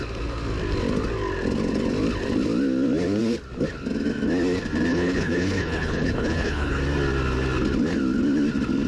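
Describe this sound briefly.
Dirt bike engine ridden hard along a trail, its pitch rising and falling over and over as the throttle is opened and shut through the gears, with a few brief drops where the throttle is chopped.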